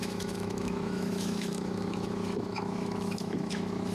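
Two-stroke outboard motor on a nearby boat running at a steady pitch.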